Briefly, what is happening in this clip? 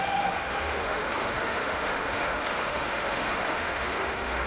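Steady applause from the arena crowd.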